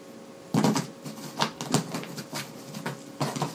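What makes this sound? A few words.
cat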